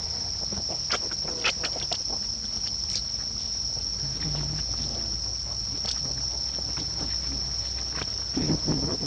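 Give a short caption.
Steady high-pitched drone of insects, unbroken throughout, with several sharp clicks scattered through it.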